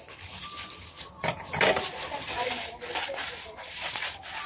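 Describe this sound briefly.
Tinsel garland rustling and crinkling as it is handled and pressed around a cardboard disc, with tape tearing off the roll and a few sharp clicks and taps.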